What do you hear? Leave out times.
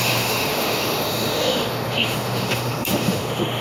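Ratcheting PVC pipe cutter clicking as it is worked closed on a PVC water pipe.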